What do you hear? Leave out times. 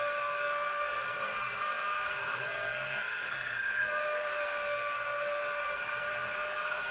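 A CNC-converted Precision Matthews PM-727M mill cutting aluminium angle with an end mill, its spindle running steadily under the cut.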